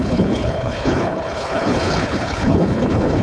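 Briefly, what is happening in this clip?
Electric motors and propellers of an unmanned aircraft in flight, giving a steady whine that drifts slightly in pitch, over a loud, fluctuating rushing noise.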